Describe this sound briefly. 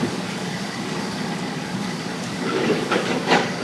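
HT-25 door-type commercial dishwasher running, a steady hiss of water and machinery from inside its stainless-steel cabinet.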